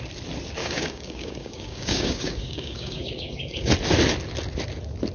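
Thin green plastic rubbish bag rustling and crinkling as clothes and shoes are stuffed into it by hand, in irregular swishes with the loudest about one and a half and three and a half seconds in.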